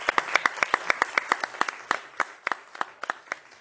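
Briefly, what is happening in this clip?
Audience applauding, with sharp, distinct claps from someone close by standing out over the general clapping.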